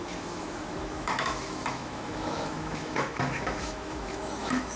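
Hard plastic food pusher clicking and knocking as it is fitted into the feed tube of a food processor's polycarbonate lid on a stainless steel bowl: short taps in three small clusters.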